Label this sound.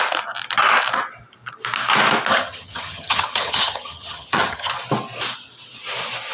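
plastic container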